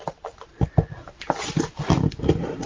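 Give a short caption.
A tight-fitting cardboard smartphone box being worked open by hand: scattered soft taps, clicks and scrapes of cardboard.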